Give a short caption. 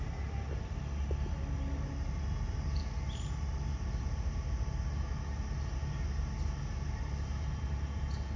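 Outdoor ambience.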